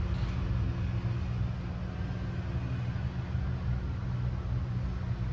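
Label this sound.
rumble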